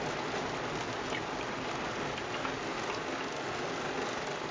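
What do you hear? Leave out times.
Heavy rain drumming steadily on the car's roof, heard from inside the car.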